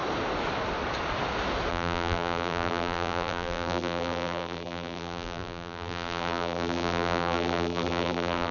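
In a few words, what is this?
ocean waves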